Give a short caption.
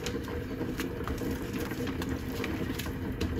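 Water boiling in a frying pan, faint and steady, with many small scattered clicks and taps over it.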